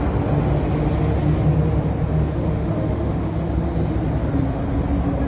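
Steady hum of car engines and traffic, with a low rumble throughout and a single short thump near the end.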